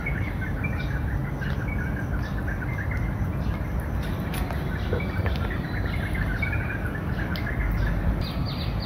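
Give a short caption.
Tabby kitten licking and chewing at a squeeze-tube cat treat.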